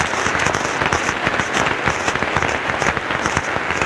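Audience applauding: dense, steady clapping at an even level throughout.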